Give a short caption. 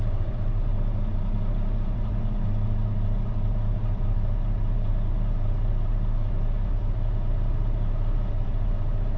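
Caterpillar C13 inline-six diesel of a Kenworth T800 dump truck running steadily while its PTO-driven hydraulic hoist tips the dump bed up. It is a low, even engine hum with no change in speed.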